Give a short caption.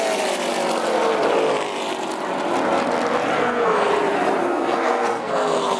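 A field of late model stock cars running at race speed, several V8 engines at once. Their pitch rises and falls over and over as cars come by and move away.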